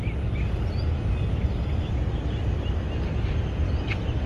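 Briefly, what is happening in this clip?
Outdoor ambience.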